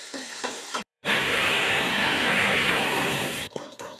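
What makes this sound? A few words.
hammer and chisel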